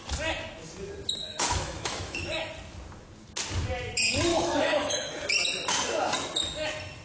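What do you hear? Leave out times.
Badminton play in a large gym hall: repeated sharp racket strikes on the shuttlecock and thuds of footsteps on the wooden court, with players' voices echoing in the hall.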